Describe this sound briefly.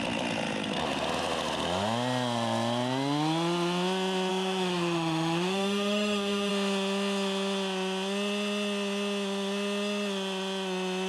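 A two-stroke STIHL chainsaw, fitted with a fairly new chain, bucking a log. It revs up and down.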